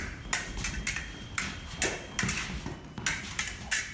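Fencing blades striking and scraping against each other in a lesson drill: about a dozen sharp metallic clicks and rings at an irregular pace. There are low thuds of footwork on the piste.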